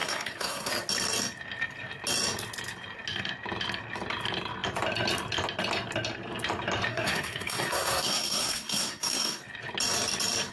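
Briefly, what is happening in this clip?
Glass marbles rolling down carved wooden zigzag tracks, rattling over the curves and clinking against the wood and against each other in a dense, irregular patter.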